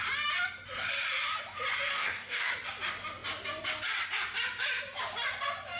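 White cockatoo screeching: a run of loud, harsh calls, a few longer ones at first, then quicker short squawks at about three a second.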